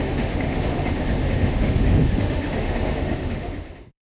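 Outdoor crowd ambience: a steady low rumble with faint voices of people around, cutting off abruptly at the end.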